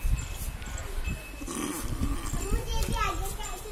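Voices calling out in the open air, strongest in the second half, over a low rumble of wind on the microphone.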